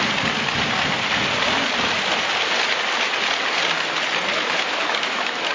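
A large arena crowd applauding steadily, a dense clatter of many hands clapping.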